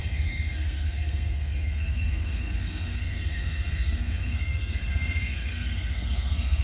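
Double-stack intermodal freight train rolling past: a steady low rumble with a high hiss and faint squeal from the wheels on the rails.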